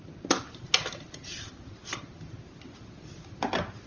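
A few faint clicks and taps of a plastic ink pad case being handled and opened.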